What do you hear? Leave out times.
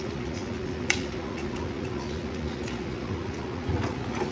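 Handling a plastic gel blaster toy rifle.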